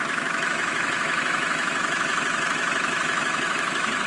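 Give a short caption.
Land Rover 300Tdi 2.5-litre four-cylinder turbodiesel, newly swapped into a Defender, running steadily at idle with diesel clatter.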